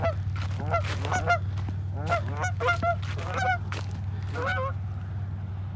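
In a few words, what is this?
goose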